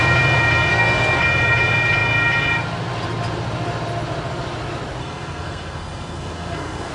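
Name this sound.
crossing bell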